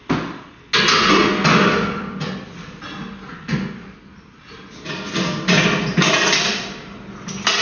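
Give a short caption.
Stainless steel vat lid and its fittings clanking as they are handled and set in place: an irregular series of sharp metallic knocks, some ringing briefly.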